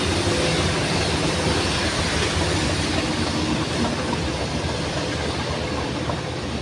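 Class 37 diesel-electric locomotives with English Electric V12 engines running as a rail head treatment train pulls away, a steady rumble that slowly fades.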